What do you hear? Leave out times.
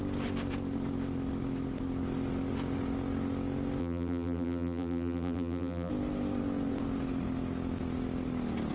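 Briggs & Stratton LO206 single-cylinder four-stroke kart engine at racing speed, heard onboard. Its note climbs on the straights and drops several times as the driver lifts off for the corners.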